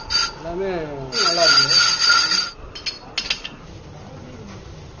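Rusty TVS 50 wheel hub spinning in a lathe chuck while a hand-held steel bar scrapes it: a harsh rasping scrape with a steady ringing whine. It comes as a short burst at the start, then a longer one of about a second and a half. It stops about three seconds in, leaving a few light clicks.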